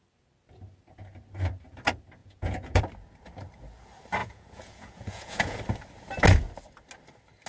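A car door being opened and someone climbing into the driver's seat: a string of clicks, knocks and clothing rustle, with one loud thump about six seconds in.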